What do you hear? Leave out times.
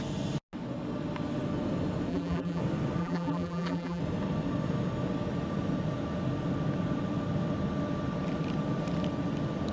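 Steady mechanical rumble of running machinery with a faint steady whine, and a few light clicks.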